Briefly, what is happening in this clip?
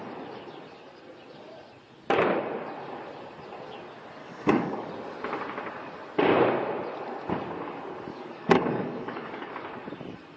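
Shelling.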